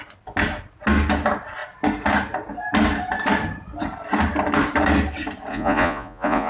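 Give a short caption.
Handling noise from hands moving a black plastic device and its cables.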